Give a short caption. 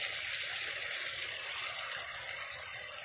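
Steady rush of a mountain waterfall, water falling onto rocks.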